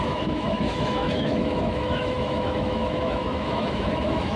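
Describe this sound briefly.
Suburban electric train running at speed, heard from its open doorway: wheel and rail noise under a steady high whine.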